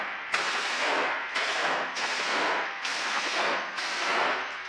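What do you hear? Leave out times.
Gunfire from rifles and a light machine gun fired inside a room.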